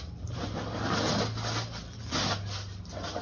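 Zip of a leather handbag being pulled open, with the leather and hardware rustling and scraping as the bag is handled.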